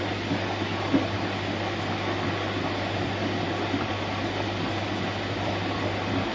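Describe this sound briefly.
Bosch Serie 4 front-load washing machine running steadily mid-cycle: a constant low hum under an even mechanical noise that does not let up.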